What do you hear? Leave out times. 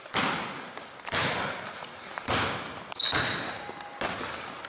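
Basketball bouncing on a gym floor several times, with a few short high squeaks in between.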